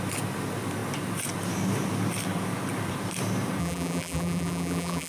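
Plastic 3x3 Rubik's cube being turned by hand, a sharp click as each layer turns, about once a second, six times, over a low steady hum.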